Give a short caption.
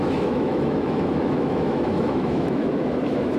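Lisbon Metro ML90 train running at speed through a tunnel, heard from inside the car: a loud, steady rumble of wheels on rails and traction motors, with a few faint clicks.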